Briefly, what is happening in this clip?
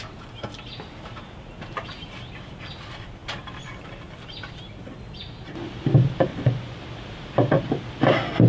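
Hardwood parts and hand tools knocking on a workbench.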